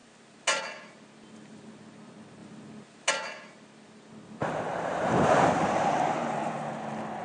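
Two sharp hits about two and a half seconds apart, each ringing briefly as it dies away. About four and a half seconds in, a rushing outdoor noise comes in suddenly, swells for a second and then holds steady.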